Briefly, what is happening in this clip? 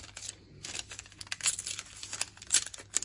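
Paper being torn and handled: printed book pages ripped into strips, with rustling and crinkling of paper in bursts.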